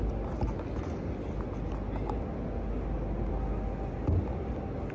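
Steady low-pitched rumbling background noise with one sharp thump a little over four seconds in.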